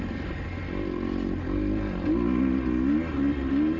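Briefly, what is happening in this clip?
Kawasaki KX250XC dirt bike engine ridden hard on a motocross track, its pitch rising and falling again and again as the throttle is opened and closed.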